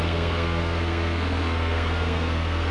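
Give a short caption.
Cessna 152's four-cylinder Lycoming piston engine and propeller droning steadily, heard from inside the small cabin.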